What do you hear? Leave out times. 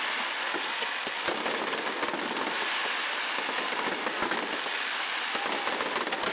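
Fireworks display crackling continuously: a dense, steady stream of sharp pops and crackles from glittering crackle-effect shells bursting over the river.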